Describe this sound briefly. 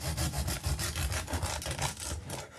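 Serrated bread knife sawing back and forth through the crusty crust of a fresh sourdough loaf on a wooden cutting board, in quick repeated strokes.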